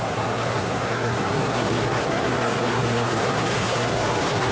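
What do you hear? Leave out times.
Texwrap ST1432 shrink tunnel running: a steady, loud rush of blown air over a low motor hum.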